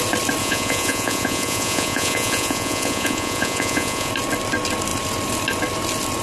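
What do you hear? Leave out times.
Sliced onions sizzling in hot oil in an aluminium pot. The hiss starts suddenly as they go in and eases a little later.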